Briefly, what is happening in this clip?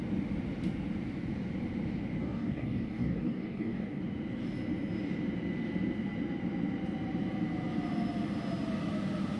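Interior running noise of a London Overground Class 378 Electrostar electric multiple unit braking into a station: a steady wheel-and-track rumble with a whine from the traction motors that falls in pitch as the train slows.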